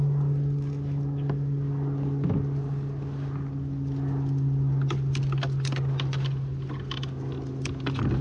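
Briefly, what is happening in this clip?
Steady low hum of a small electric air pump, the live-bait aerator, with scattered clicks, snaps and knocks of mangrove branches and cord handled against a plastic kayak hull while the kayak is tied off.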